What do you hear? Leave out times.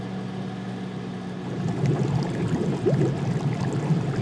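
An induction hob is switched on: a button click and two short high beeps.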